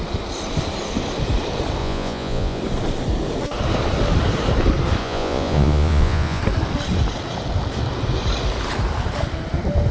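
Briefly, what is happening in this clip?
Wind buffeting the microphone with a strong, irregular rumble, over the steady wash of ocean surf breaking on the beach.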